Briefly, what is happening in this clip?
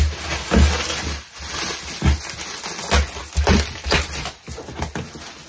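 Black plastic wrapping around a cardboard box being cut with a utility knife and pulled: irregular crinkling of the film with several sharp louder crackles.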